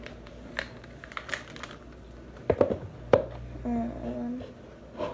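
Plastic vitamin bottles being handled on a kitchen counter: scattered small clicks and taps as a cap is twisted and bottles are picked up and set down, with a louder clatter a little before three seconds in and a sharp knock just after.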